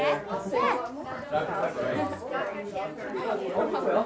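Several people talking over one another in indistinct chatter.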